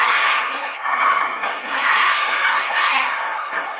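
A group of young martial arts students shouting together in loud, chant-like cries, with a short break about a second in.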